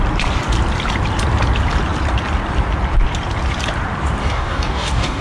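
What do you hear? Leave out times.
Boxer dogs wading through a shallow rain puddle, their legs sloshing and splashing in the water with scattered small splashes.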